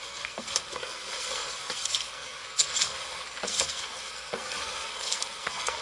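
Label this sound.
stirring pot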